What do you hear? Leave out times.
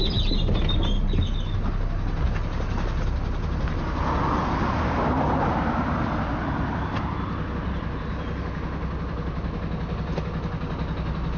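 Diesel engine of an Iveco city bus running at a stop, with several hisses of compressed air from its brakes and doors.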